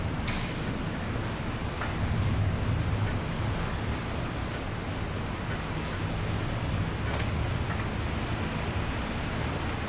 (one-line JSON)
{"title": "Rende 2nd Rd., Bade Dist. - Thunderstorms", "date": "2017-07-11 15:10:00", "description": "Thunderstorms\nZoom H6", "latitude": "24.94", "longitude": "121.29", "altitude": "141", "timezone": "Asia/Taipei"}